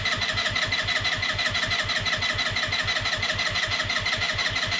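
Electric starter cranking the Peugeot Django 125's four-stroke single-cylinder engine, with an even pulse of about seven beats a second, without firing. The engine is turning over while fuel is drawn up to fill the newly fitted carburettor's float bowl.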